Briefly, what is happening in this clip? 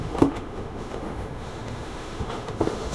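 A cardboard shipping box being unpacked by hand.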